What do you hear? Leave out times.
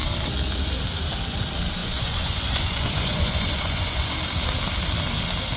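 Chicken and green-onion skewers sizzling in a frying pan, a steady hiss.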